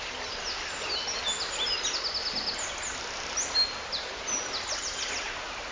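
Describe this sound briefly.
Small birds chirping and trilling in quick runs.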